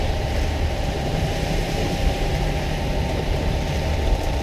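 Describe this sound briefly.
Fishing boat's engine running steadily.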